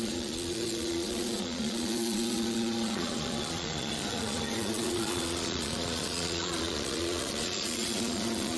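Hydraulic scrap-metal baler's power pack running: electric motors driving the hydraulic pumps with a steady hum of two held tones over a mechanical rumble.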